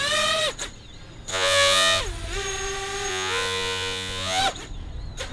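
Small FPV quadcopter's electric motors and propellers whining, the pitch rising and falling with the throttle. The whine cuts out about half a second in, comes back, and stops suddenly near the end.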